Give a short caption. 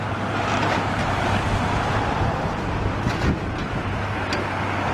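Demolition excavator's diesel engine running steadily under load, with scattered clanks and crunches as its grab pulls at the roof steelwork and brick wall.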